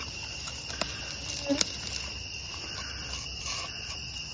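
Summer-night chorus of crickets and other insects, a steady high trilling at several pitches, with a couple of faint clicks about one and two seconds in.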